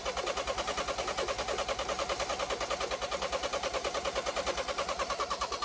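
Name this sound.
starter motor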